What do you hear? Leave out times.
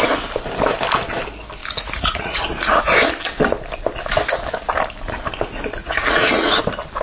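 Wet eating sounds of a person biting, sucking and chewing soft, sauce-soaked braised pork knuckle, coming in irregular bursts.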